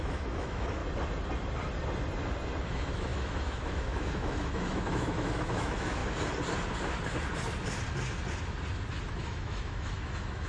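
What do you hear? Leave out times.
Freight cars of a manifest freight train rolling past close by: a loud, steady rumble of steel wheels on the rails, with repeated clacks as the wheels cross the rail joints.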